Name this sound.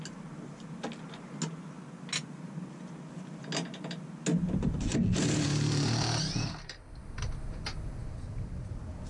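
impact driver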